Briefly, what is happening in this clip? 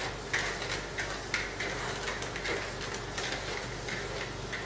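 A handheld whiteboard eraser rubbing across a whiteboard in quick back-and-forth strokes, a steady scratchy scrubbing that pulses with each stroke.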